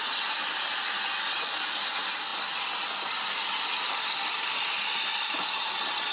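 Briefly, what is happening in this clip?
LNER Class Y7 0-4-0T steam tank locomotive moving slowly with a short train, steam hissing steadily from around its cylinders, the sign of open cylinder drain cocks.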